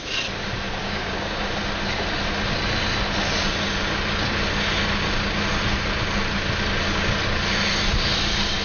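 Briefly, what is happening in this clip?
Pressure washer jet spraying onto a scooter's plastic body panels and a rubber floor mat, a steady hiss of water.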